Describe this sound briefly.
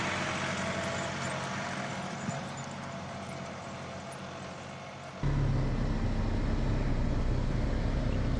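Snow machine (snowmobile) engine running, heard across several cuts.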